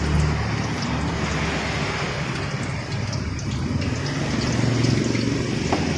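Tofu frying in hot oil in a wok, a steady sizzle over a low rumble, with one small knock near the end.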